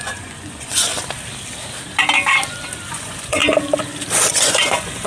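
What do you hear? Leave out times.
A metal spatula scraping and clinking against a kadai as thick fried mutton is scooped out into a pot.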